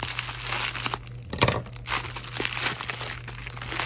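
Bubble-wrap packaging crinkling and crackling as it is handled and pulled open, in irregular rustles with a sharp crackle about one and a half seconds in.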